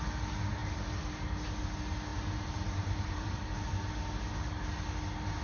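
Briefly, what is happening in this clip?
Steady mechanical hum with a low rumble, a faint hiss and a thin steady tone, like a motor running nearby.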